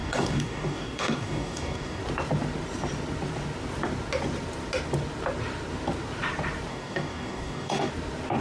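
Plastic rice paddle tapping and scraping in the inner pot of a Cuckoo rice cooker as freshly cooked rice is fluffed and scooped: irregular light clicks, with a few louder knocks near the end as the rice is served into a ceramic bowl.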